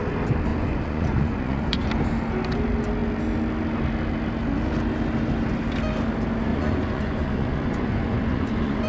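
Small gasoline outboard motor running steadily at idle, its even hum holding one pitch, with wind on the microphone.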